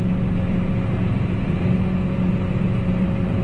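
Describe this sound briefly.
John Deere 8R tractor's six-cylinder diesel engine running steadily, heard from inside the closed cab as an even low hum while the tractor moves slowly off with a cultivator hitched.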